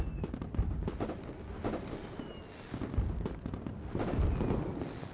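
Fireworks crackling and popping in a dense, irregular run, with a couple of faint falling whistles, fading toward the end.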